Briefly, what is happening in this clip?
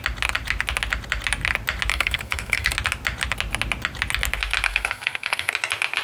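Continuous fast typing on a Wuque Studio Mammoth 75 gasket-mounted mechanical keyboard: Wuque Onion switches (PC top housing, nylon bottom housing, POM stem) on a polycarbonate plate, under GMK doubleshot ABS keycaps.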